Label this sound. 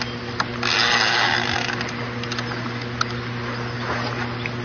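fishing reel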